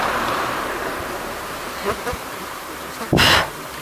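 A flying insect buzzing close by, a hum that fades away over the first second or two. Near the end comes one short, loud sigh close to the microphone.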